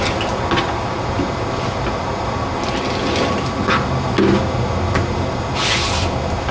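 Rubber stamp sheets and a rotary cutter handled on a plastic cutting mat: a few soft clicks and taps, one sharper knock about halfway through, and a brief swish a little later, over a steady low hum.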